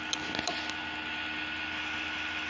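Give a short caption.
Sharp clicks from working a laptop.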